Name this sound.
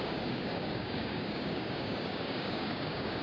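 ocean surf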